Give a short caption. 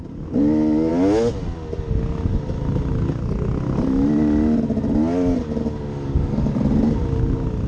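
2015 KTM 250 XC two-stroke dirt bike engine, heard close from the rider's helmet, revving up and down repeatedly while riding a trail.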